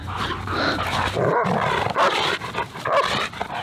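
Two German Shepherds vocalizing in short, repeated calls while playing together, several times across the few seconds.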